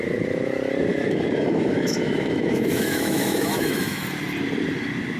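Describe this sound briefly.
A motor vehicle engine passing, its pitch rising and falling as it accelerates.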